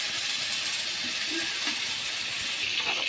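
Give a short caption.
Chicken in onion, garlic and ginger paste frying in oil in a steel kadai, a steady sizzle.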